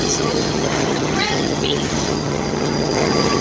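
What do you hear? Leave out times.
New York City subway train running into a station along the platform: a loud, steady rumble of steel wheels on rail.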